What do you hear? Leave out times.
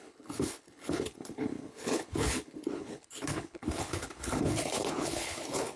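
Cardboard box being opened by hand.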